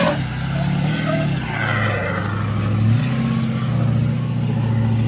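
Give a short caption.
Duramax V8 turbo-diesel pickup engine revving hard with its wheels spinning.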